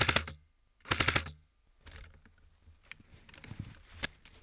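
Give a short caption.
Airsoft gun firing two short full-auto bursts in quick succession, a rapid rattle of shots.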